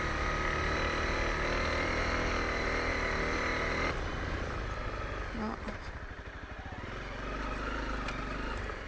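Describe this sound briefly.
Honda CRF250L's single-cylinder four-stroke engine running steadily while riding a dirt trail.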